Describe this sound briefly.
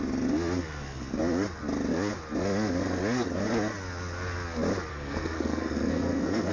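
2013 KTM 200XC-W two-stroke dirt bike engine revving hard and falling back again and again.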